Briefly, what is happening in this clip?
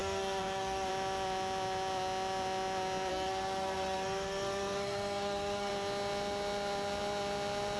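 Radio-controlled model plane's motor and propeller running steadily, heard close up from a camera mounted on the plane, as a steady hum with several tones.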